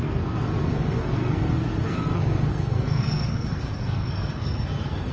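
Outdoor background noise: a steady low rumble. Over it come a few faint bird chirps, a thin high whistle held for about a second and a half past the middle, and a few faint clicks.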